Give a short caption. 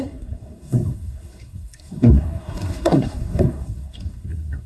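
Wet gill net being hauled by hand over the side of a small boat: irregular knocks and thumps of net, floats and hands against the hull over a low rumble, with water dripping off the mesh.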